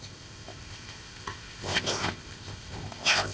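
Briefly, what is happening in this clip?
A steel spoon stirring and scraping beef roast in a clay pot.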